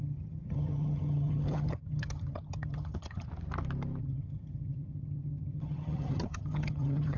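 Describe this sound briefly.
A car engine idling and revving up and back down several times, while its tyre crushes objects with scattered crackles and snaps.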